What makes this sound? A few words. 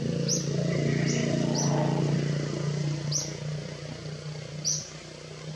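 bird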